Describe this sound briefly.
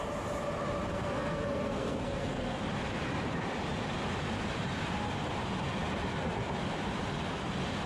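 Tejas Rajdhani Express, hauled by a WAP-7 electric locomotive, running through a station at speed.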